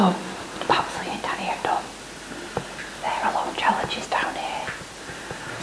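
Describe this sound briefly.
Whispered speech close to the microphone.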